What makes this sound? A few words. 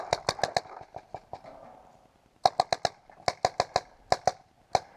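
paintball marker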